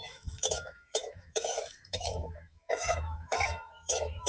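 Whole spices and cumin seeds crackling and spitting in hot oil in an aluminium kadai, in irregular short bursts about two a second.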